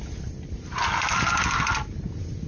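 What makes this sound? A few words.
fishing reel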